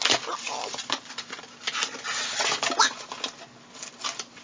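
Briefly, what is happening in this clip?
Rustling and crinkling of paper and plastic shipping packaging as a book is pulled out and unwrapped, in irregular bursts with small clicks and knocks from handling.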